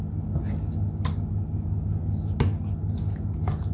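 A spoon spreading meat sauce in a ceramic baking dish, with a few faint sharp clicks about a second apart as it taps the dish, over a steady low hum.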